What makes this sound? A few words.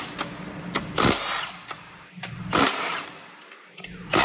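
impact wrench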